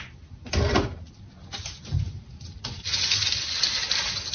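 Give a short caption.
Lechuza Pon, a granular mineral substrate, being poured from its bag into a plant pot. A couple of light knocks come first.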